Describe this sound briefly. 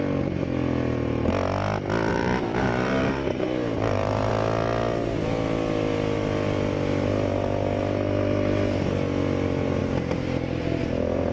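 Yamaha Raptor 700R's single-cylinder four-stroke engine running under way.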